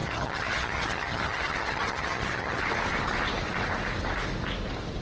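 Audience applauding, building quickly, then thinning out and dying away near the end.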